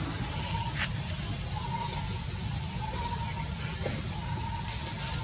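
Steady, high-pitched drone of an insect chorus in the forest canopy, with a brief thump about a quarter of half a second in and a faint click a little later.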